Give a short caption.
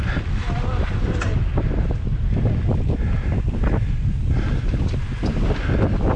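Mountain bike descending a rocky dirt singletrack at speed: steady wind noise on the microphone, with constant rattling and knocks from tyres and frame over rocks and roots.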